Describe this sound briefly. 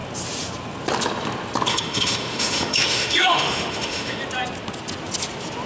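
Tennis rally on a hard court: a string of sharp pops from rackets striking the ball and the ball bouncing, about eight in all and unevenly spaced, with a few short squeaks in between.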